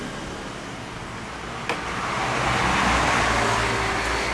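Ricoh 4000 photocopier running a copy: light clicks, then a whir that swells and fades over about two and a half seconds as the page is scanned, over the machine's steady hum.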